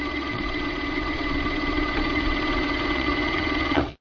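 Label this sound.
drone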